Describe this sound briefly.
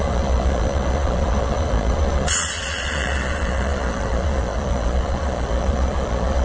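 Pair of CSX GP40-2 diesel locomotives idling, their EMD 16-645 V16 engines giving a steady low rumble.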